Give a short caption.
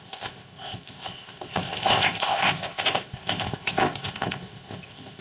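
A plastic ceiling rose and its wires being handled at close range.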